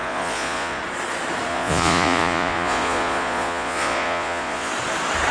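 Ice hockey game in an ice hall: steady rink noise with one sharp slam about one and a half seconds in, with a low thud and a brief ring after it, typical of a hit against the rink boards.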